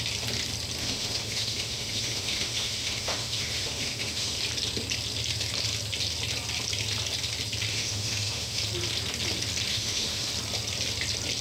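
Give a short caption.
Sun-dried red tilapia deep-frying in hot oil in a stainless steel pan: a steady sizzle with fine crackling throughout.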